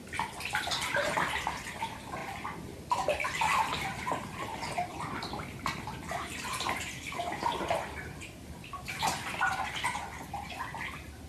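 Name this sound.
bath water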